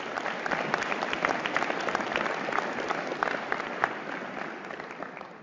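An audience applauding, the clapping coming in at once, holding steady, and fading away over the last couple of seconds.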